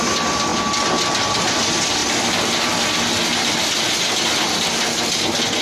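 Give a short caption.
Industrial metal shredder running and shredding steel paint buckets.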